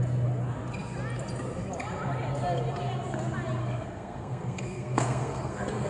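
Badminton rally in a large, echoing indoor hall: sharp racket strikes on the shuttlecock, the loudest about five seconds in, over a steady low hum, with voices on court.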